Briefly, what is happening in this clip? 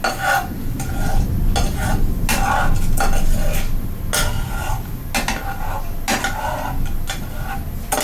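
Metal spatula stirring popcorn kernels in hot oil around a nonstick wok.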